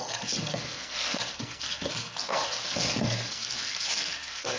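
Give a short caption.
Cardboard box flaps and polystyrene packing blocks being handled and lifted out: an irregular run of knocks, scrapes and rustles.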